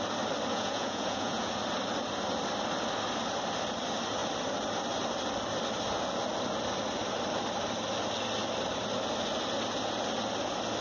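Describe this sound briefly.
Large helicopter hovering close by with a container on a long sling line, its rotor and engines running in a loud, steady drone that stays even throughout.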